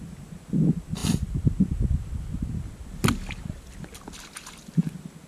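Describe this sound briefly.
Wet gill net being hauled out of a hole in the ice.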